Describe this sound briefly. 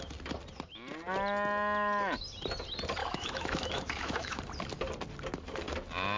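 A cow mooing.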